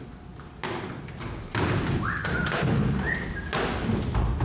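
Feet stamping on a wooden stage floor in a steady beat, a heavy thud about once a second, with two short rising high tones between the thuds.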